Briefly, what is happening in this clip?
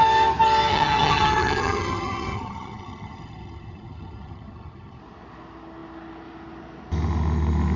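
Semi trucks passing on a highway, their diesel engines rumbling louder as each approaches. Each sounds an aftermarket train horn as it goes by, four loud multi-note chord blasts in all, some sliding down in pitch as the truck passes.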